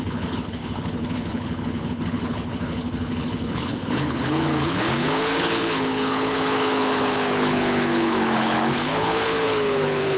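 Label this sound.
drag car engine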